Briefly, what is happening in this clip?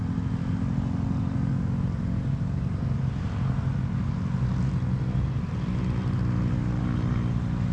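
Wind buffeting the camera microphone: a steady, gusting low rumble.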